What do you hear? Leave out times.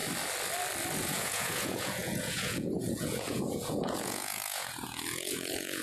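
Motorbike engines running on the move among a group of motorcycles, with a heavy low rumble of wind on the microphone.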